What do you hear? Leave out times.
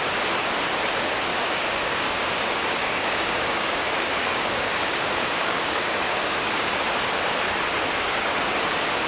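Intense, constant rain falling on the leaves of mango and papaya trees: a steady, even hiss with no breaks.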